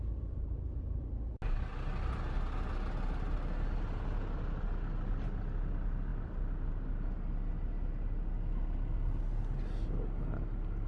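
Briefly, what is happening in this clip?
A car driving along, heard from inside the cabin: steady low engine and road rumble.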